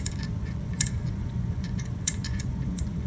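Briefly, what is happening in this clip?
Scattered light clicks and taps, a few of them sharper, from hands handling a scoped rifle with a bore pull-through cord run through its barrel.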